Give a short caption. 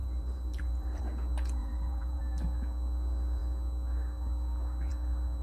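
Close-up mouth sounds of a person biting and chewing crisp, juicy bilimbi (kamias) fruit: scattered crunches and wet clicks, over a steady low hum.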